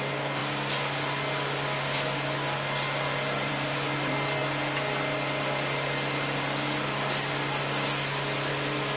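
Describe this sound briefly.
LeBlond tool and die maker's lathe running.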